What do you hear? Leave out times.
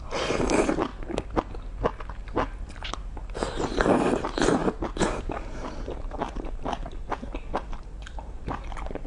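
A person chewing, with wet mouth clicks, close to the microphone while eating food from a spicy broth.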